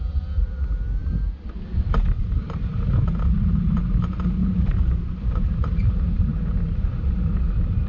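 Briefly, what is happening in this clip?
Steady low rumble of a wheelchair's wheels rolling over paving and tarmac, with scattered clicks and creaks from the chair.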